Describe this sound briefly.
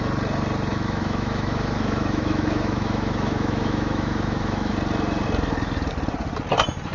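Small motor vehicle engine running steadily under strong, gusty wind on the microphone.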